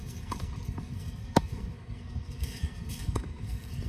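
Tennis ball struck by racquets during a rally on a grass court: sharp pops spaced a second or two apart, the loudest about one and a half seconds in and another a little past three seconds, over a low steady rumble.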